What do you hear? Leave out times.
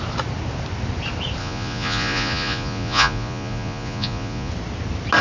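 Hand trowel smoothing a small pour of wet cement.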